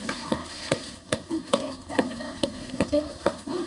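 A paddle knocking against the side of a large metal wok in a steady rhythm, about two to three sharp knocks a second, as a thick mass of sticky-rice biko is stirred and folded.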